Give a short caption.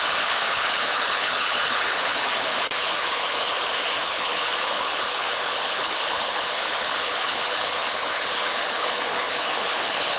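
Handheld die grinder running steadily with a small cleaning bit worked around the combustion chambers of a BMW M10 aluminium cylinder head.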